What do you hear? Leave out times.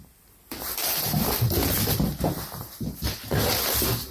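Irregular rustling, scuffing and light thumps as a cat chases and pounces on a cloth tape measure dragged across a laminate floor, coming in short spurts with brief pauses.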